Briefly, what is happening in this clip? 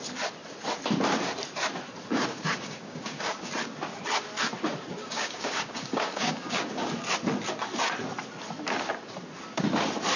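Large knife shaving and chopping the husk of a young green coconut on a round wooden chopping block: irregular slicing and scraping strokes, with a few heavier knocks of the blade and coconut against the wood.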